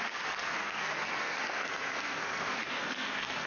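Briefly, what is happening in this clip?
Audience applauding.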